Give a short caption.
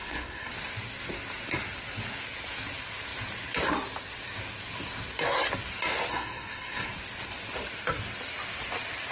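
Wooden spoon stirring shredded cabbage and carrots in a nonstick frying pan over a steady low sizzle.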